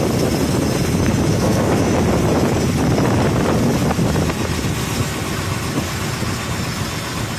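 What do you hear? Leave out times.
Wind buffeting the microphone and water rushing past a moving boat.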